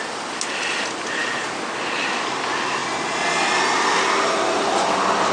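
Steady engine and road noise of a passing vehicle, building gradually over several seconds, with one sharp click about half a second in.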